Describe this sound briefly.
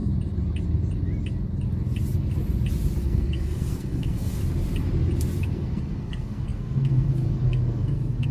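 Steady low rumble of a car idling and creeping in slow street traffic, heard from inside the cabin, with a faint regular ticking.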